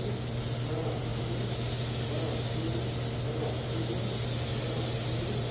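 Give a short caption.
Compressed-air paint spray gun hissing steadily as grey primer is sprayed onto a truck's fender, over a steady low machine hum.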